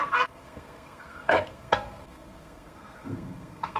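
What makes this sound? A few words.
bird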